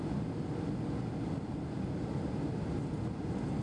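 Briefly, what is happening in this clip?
Jet airliner cabin noise from a window seat on approach: engines and rushing air as a steady, deep, even rumble with a faint steady hum.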